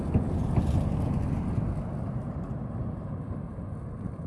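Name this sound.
streetcar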